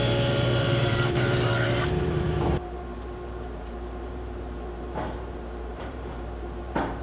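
Table saw running as an oak board is fed through it to cut a dado, stopping abruptly about two seconds in. Then a quieter stretch with two short knocks as the wooden bar top is set onto its steel frame.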